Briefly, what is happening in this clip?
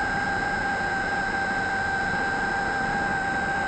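Multiplex FunCub RC floatplane in flight, heard from the onboard camera.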